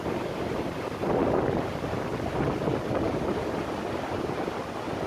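Waterfall and mountain stream rushing over rocks: a steady, loud wash of white water.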